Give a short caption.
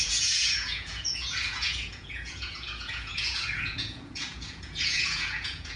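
Pacific parrotlet making scattered short squawks and chirps among scratchy rustling and clicks, in irregular bursts.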